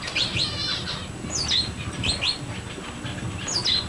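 Birds calling: short, sharp, high-pitched chirps about once a second, with a quick run of rapid chirps about half a second in and a downward-slurred call just before the end.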